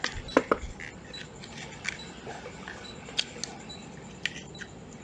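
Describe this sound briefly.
Hard plastic and metal objects being handled: scattered clicks, knocks and light clinks, with no motor running. This is the handling as a cordless drill is readied for a test run.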